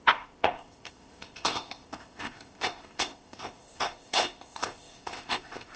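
Metal spoon scraping and rubbing flour through a wire-mesh kitchen strainer, sifting it by hand. It makes a run of short scratchy strokes, roughly two or three a second.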